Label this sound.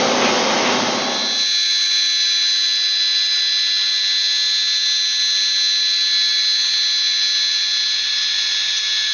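milling machine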